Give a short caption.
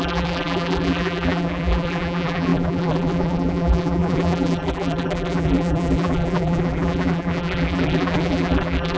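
Loud rushing wind noise buffeting the microphone at the open window of a 4x4 pickup truck pushing through deep powder snow, with the truck's engine under it.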